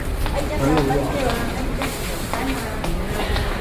Formosa Boulevard Station, Kaohsiung City - Walking in the station
Walking in the station
Xinxing District, Kaohsiung City, Taiwan